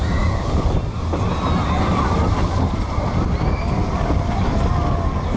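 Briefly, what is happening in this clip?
Roller coaster train running along its track.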